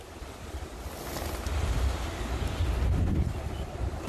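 Wind buffeting the microphone: a low rumble that swells and eases, strongest a little after three seconds in.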